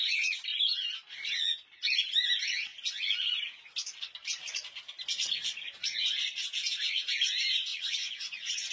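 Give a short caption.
A flock of budgerigars chattering and chirping in an aviary.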